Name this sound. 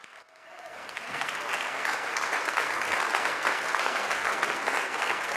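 audience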